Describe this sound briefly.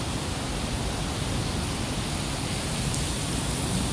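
Heavy rain pouring down steadily, a dense, even hiss without a break.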